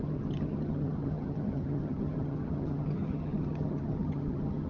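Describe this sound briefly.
Airliner cabin noise: a steady low rumble of engines and rushing air, with a few faint clicks.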